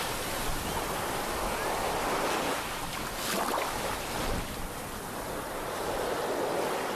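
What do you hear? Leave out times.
Small sea waves breaking and washing up the beach.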